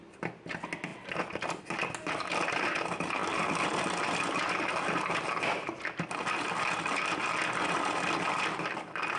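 Electric mini food chopper chopping garlic cloves: a few knocks as it is set going, then a steady motor whine with the blade rattling the garlic from about two seconds in, breaking off briefly twice.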